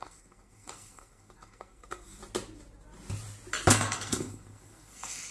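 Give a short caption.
Handling noise from a stainless steel electric kettle being reassembled: scattered small clicks and taps of a part being fitted to its base.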